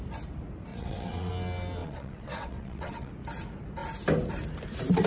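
A cow moos once, low and steady for about a second, while milk is hand-squirted from her teats into a plastic calf bottle in short hissing strokes about twice a second. A couple of louder short noises come near the end.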